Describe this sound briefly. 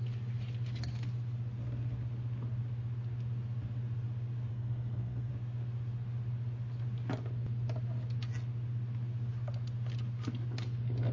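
A steady low hum runs throughout, with scattered light clicks and clatter as hands work on parts in a truck's engine bay.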